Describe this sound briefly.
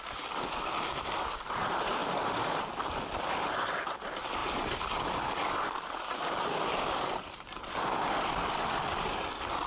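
Skis carving and scraping over groomed, chopped-up piste snow.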